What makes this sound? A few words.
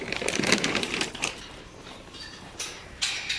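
rustling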